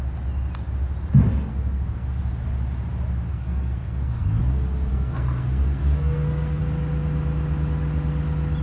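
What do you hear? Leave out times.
Steady low diesel engine rumble of heavy vehicles.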